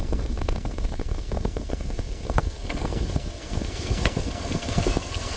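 BMW R1100RT's boxer twin engine running, with wind rumble on the microphone while riding. About five seconds in the sound settles into a steadier low hum.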